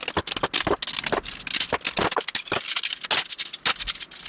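Quick, irregular metallic clicks and taps, several a second, from hand tools working an aluminum aircraft bulkhead part.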